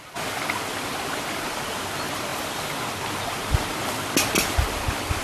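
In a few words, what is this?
stream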